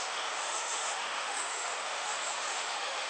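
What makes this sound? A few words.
hand mixer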